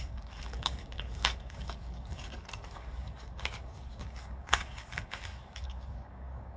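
A paper envelope being opened and its contents handled: a scatter of light crinkles and sharp clicks, the strongest about one and a half seconds in and again about four and a half seconds in.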